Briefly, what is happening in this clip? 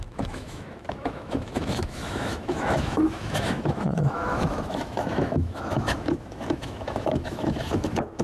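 Rubber door weatherstrip being pressed back onto the door-opening flange by hand: scattered taps, clicks and knocks with rubbing throughout.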